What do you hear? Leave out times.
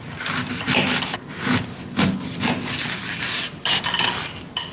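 A knife clicking and scraping against a dish at irregular intervals as a pear is cut.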